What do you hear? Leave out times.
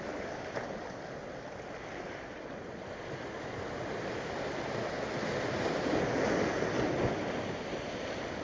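Sea waves washing in and breaking over the rocks at the waterline.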